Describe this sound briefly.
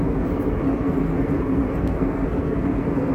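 Steady cabin noise of an airliner in flight: the even rush of engines and airflow with a constant low hum running under it.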